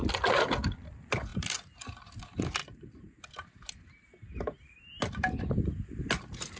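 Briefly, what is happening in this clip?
Split firewood sticks knocking and clattering against each other as they are dropped and laid out on gravel, in many short irregular knocks.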